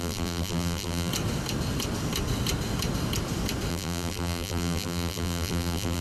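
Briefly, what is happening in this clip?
Brass mechanical clock movement ticking, with quick, evenly spaced ticks from its escapement that keep the same steady beat throughout.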